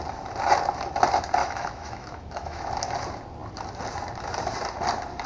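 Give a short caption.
Plastic bag and newspaper packing crinkling and rustling as they are pulled open by hand.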